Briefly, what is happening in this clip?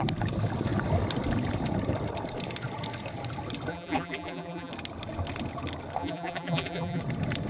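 Scuba diver's breathing heard underwater.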